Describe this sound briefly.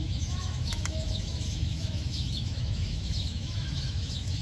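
Birds chirping in the background over a low steady rumble.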